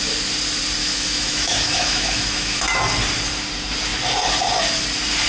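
Mutton and freshly added chopped tomatoes sizzling softly in oil in an aluminium kadai while a metal spatula stirs them, with sharp knocks of the spatula against the pan about one and a half and two and a half seconds in.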